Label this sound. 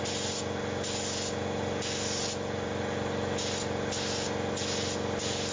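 spray gun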